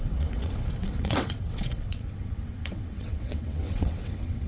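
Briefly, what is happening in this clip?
Cardboard shipping box being opened by hand with a folding knife: packing material crinkling and tearing.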